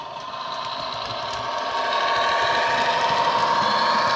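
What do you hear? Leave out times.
Class 150 Sprinter diesel engine sound from a DCC sound decoder, played through the model train's 27mm bass-enhanced speaker.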